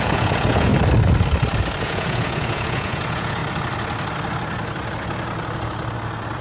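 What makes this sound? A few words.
diesel engine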